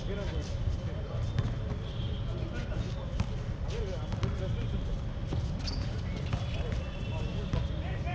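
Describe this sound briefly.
A basketball bouncing on a hard outdoor court during a pickup game, with sharp bounces at irregular intervals rather than a steady dribble.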